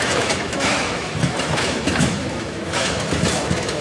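Bonzini table football in play: rods rattling and sliding through the table, with the ball and figures giving many quick knocks and clacks.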